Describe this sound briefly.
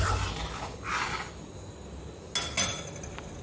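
Metal ladle stirring thick rice pudding in an aluminium pan, with soft scrapes and a few sharp clinks against the pan.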